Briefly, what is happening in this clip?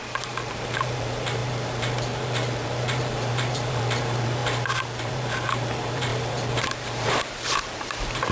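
HP Compaq nx9010 laptop resuming Windows from hibernation: its hard drive clicks irregularly over a steady low hum.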